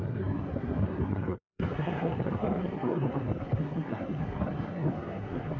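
Wind rushing over the microphone of a moving motorcycle, with the bike's engine running underneath. The sound cuts out completely twice, briefly.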